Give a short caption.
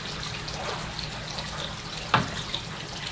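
Water running and trickling.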